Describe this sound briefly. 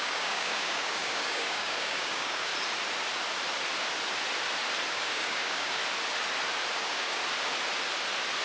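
Steady rush of water.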